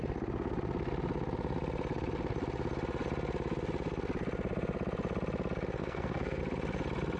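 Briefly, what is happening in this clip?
Mini bike's small single-cylinder engine running under throttle, its pitch rising and falling.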